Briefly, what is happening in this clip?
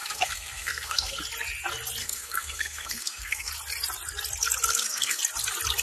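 Water running and splashing steadily, the trickle of a small garden waterfall falling into a pond.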